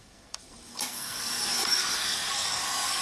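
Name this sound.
nail drill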